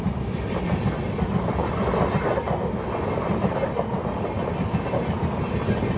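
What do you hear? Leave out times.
Express train coaches rolling away along the track.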